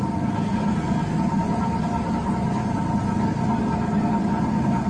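Circa-1980s Gulf Coast (TAT) 36-inch ceiling fan running at speed, a steady drone with a hum; its bearings are shot.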